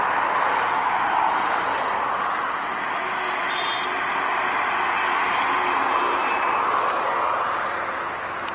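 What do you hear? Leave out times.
Loaded diesel trucks and road traffic passing close by on a highway, the engine and tyre noise swelling and fading several times as vehicles go past.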